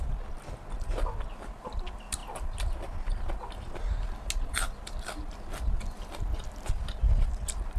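Close-up chewing and lip-smacking of pork and rice eaten by hand, heard through a lapel microphone: many sharp wet clicks over irregular low thumps.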